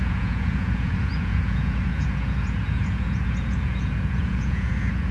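Wind rumbling on the microphone of a camera left on open grass, fluttering steadily, with a few faint, short bird chirps in the middle.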